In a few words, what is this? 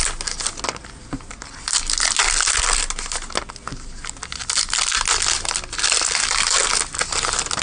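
card pack wrapper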